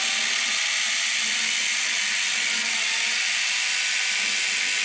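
Makita-branded electric hand drill running steadily while boring into a panel.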